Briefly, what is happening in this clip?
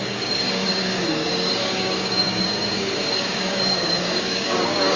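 Eureka NEU180B PowerSpeed bagless upright vacuum cleaner running steadily while pushed back and forth over carpet. It makes a constant high whistle over the motor noise, and its lower hum wavers with the strokes.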